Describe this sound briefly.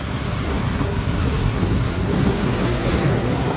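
Ocean waves washing on a shore.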